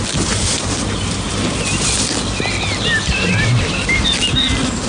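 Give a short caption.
Zwartbles sheep grazing close by, a short sharp rip each time it tears off a mouthful of grass, with small birds chirping.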